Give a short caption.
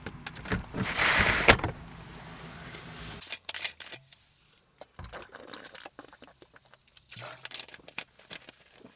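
Handling noises inside a car: sharp clicks and knocks over a low hum.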